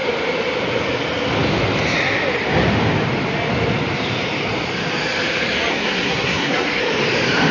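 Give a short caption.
Electric go-karts running laps on an indoor concrete track: a steady electric-motor whine mixed with tyre noise.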